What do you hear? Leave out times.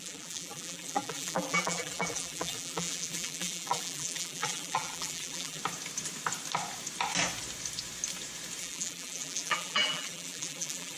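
Sliced onions sizzling in hot oil in a nonstick wok, with a steady frying hiss.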